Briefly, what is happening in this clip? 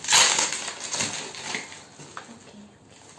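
Plastic bubble-wrap packaging rustling and crinkling as it is cut open with scissors and unwrapped.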